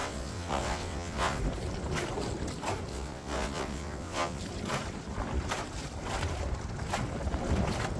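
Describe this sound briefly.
Wind buffeting the microphone on a small boat out on choppy water, with a steady run of small waves slapping and splashing against the bow.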